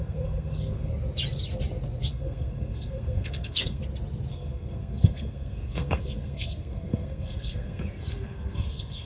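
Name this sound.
birds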